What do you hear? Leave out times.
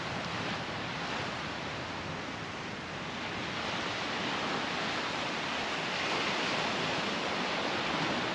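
Surf washing onto a sandy beach.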